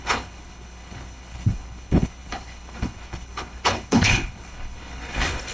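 Someone rummaging in storage to fetch a padlock: a few light knocks, then a louder sharp clatter about three and a half seconds in, like a door or drawer being worked.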